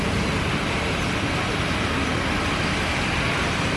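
Steady engine noise, an even rumble with hiss that holds unchanged throughout.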